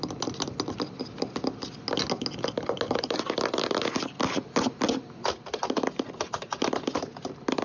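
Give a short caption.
Fingernails scratching and tapping fast on a windowsill, close to the microphone.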